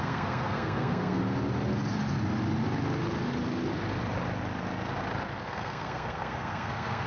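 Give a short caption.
Steady freeway traffic noise.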